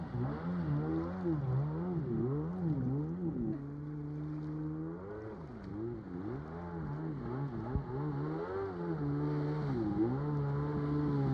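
Jet ski engine running, its pitch rising and falling quickly over and over, with a couple of stretches where it holds steady.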